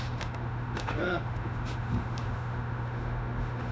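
A few sharp snaps of a tarot deck being shuffled in the hands in the first second, then only a steady low background hum.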